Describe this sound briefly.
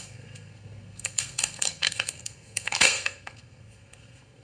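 Hands crinkling and tearing the foil and plastic packaging of a Kinder Joy egg.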